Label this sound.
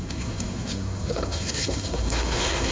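metal fixture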